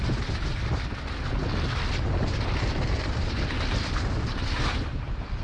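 Wind buffeting the camera microphone on a fast mountain bike descent, with the rush of tyres rolling over a wet, muddy trail.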